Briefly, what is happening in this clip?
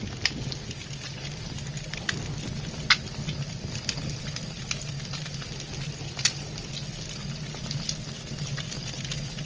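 Eggs sizzling in a frying pan over a bed of burning matchsticks.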